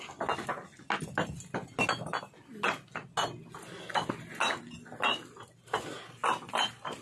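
Fired clay bricks clinking sharply against one another as they are handled and stacked, about one clink a second at an irregular pace. The clear ring is the 'khadka' that marks the bricks as well fired.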